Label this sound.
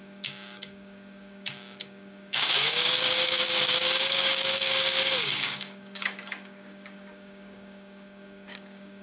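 toy train motor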